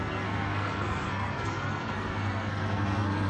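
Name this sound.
bird chirps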